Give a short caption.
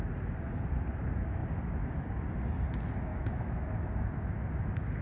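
Steady low rumble of traffic on the elevated roadway overhead, with a few faint ticks.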